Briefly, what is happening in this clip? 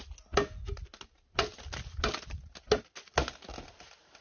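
Irregular sharp cracks and knocks with crinkling rustles between them.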